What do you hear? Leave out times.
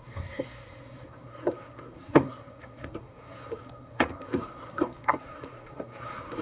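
Rubber door bellow seal of a Whirlpool front-load washer being pressed and worked by hand onto the lip of the washer's sheet-metal front panel: scattered small clicks and taps.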